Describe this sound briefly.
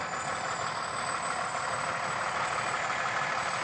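Fire engine driving slowly past close by, its engine running and growing louder as it comes nearer.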